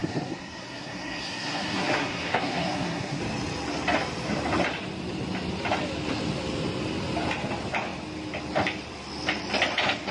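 Hitachi hydraulic excavator's diesel engine running steadily, with scattered short clanks and knocks, several in quick succession near the end.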